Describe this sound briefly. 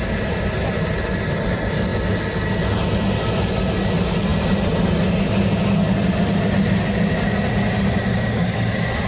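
Jet airliner engines running: a continuous, even drone with a low hum and a thin high whine above it.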